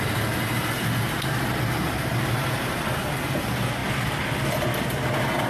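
American Flyer Royal Blue toy electric train running steadily on the layout track: a constant low electric-motor hum with wheel-on-rail noise and no chuff or smoke sound. One light click about one and a half seconds in.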